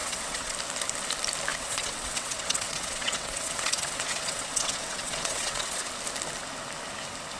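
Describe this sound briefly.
Batter-coated balloon flower roots deep-frying in hot oil: a steady sizzle full of small crackling pops.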